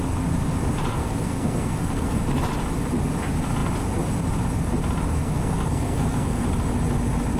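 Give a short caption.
Cabin running sound of a Nissan Diesel RM route bus (U-RM210GSN) under way: its 6.9-litre FE6 diesel engine drones steadily, its pitch shifting now and then with the throttle and gears, with a few faint knocks and rattles from the body.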